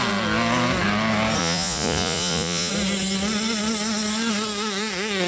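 Motocross dirt bike engine revving hard, its pitch rising and falling rapidly as the throttle is worked.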